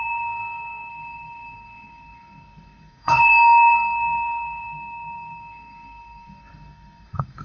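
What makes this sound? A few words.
singing bowl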